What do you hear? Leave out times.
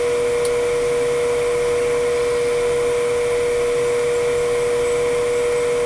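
Steady electric hum of an egg incubator's fan, with one clear steady tone.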